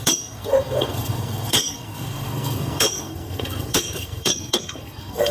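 A hammer strikes a steel tube drift about six times at an uneven pace, driving a wheel bearing into a Suzuki van's rear hub. Each blow is a sharp metallic clank with a brief ring.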